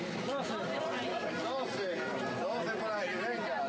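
Speech: voices talking loudly over crowd chatter.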